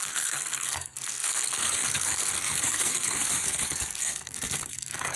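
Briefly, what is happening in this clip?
Thin clear plastic packaging crinkling and rustling in the hands as it is peeled open and a boxed rubber-stamp set and washi tape rolls are pulled out of a plastic bag; a continuous dense crackle.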